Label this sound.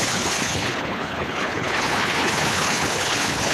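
wind noise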